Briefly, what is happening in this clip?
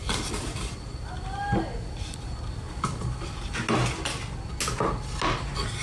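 Thin wooden board panels being handled on a wooden workbench: a series of light knocks and clacks as the boards are set down and tapped against each other and the bench.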